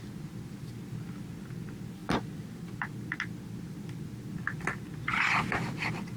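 Plastic dry-erase markers and their caps being handled: one sharp click about two seconds in, then a scatter of lighter clicks and a short rustle near the end, over faint room tone.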